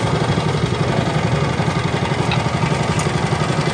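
A small engine running steadily: a low, even drone with a fast, regular pulse.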